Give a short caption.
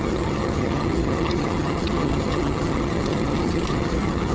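Early-1990s Bianchi Alante mountain bike riding along.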